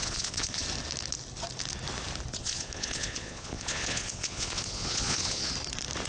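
Small cooking fire crackling, with many irregular sharp pops over a steady high hiss.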